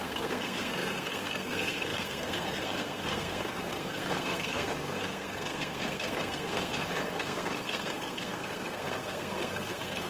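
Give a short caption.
Magimix food processor running steadily, its blade churning a thick, sticky date-and-nut dough.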